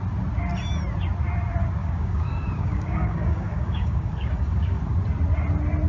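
Several 26-day-old kittens mewing: short, high-pitched mews scattered through, one after another, over a steady low hum.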